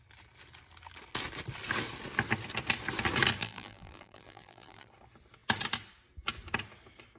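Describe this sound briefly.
Loose metal bolts for the water pump clinking and rattling as they are handled and sorted, with rustling.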